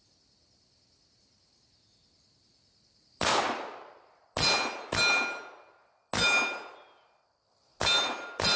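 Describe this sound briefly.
Ruger Mk IV 22/45 Tactical .22 LR pistol firing.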